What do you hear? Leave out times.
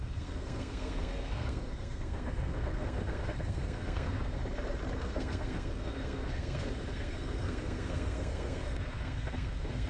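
Wind rushing over the camera microphone and knobby tyres of a Trek Slash mountain bike rolling fast down a dirt and gravel trail, a steady rushing rumble.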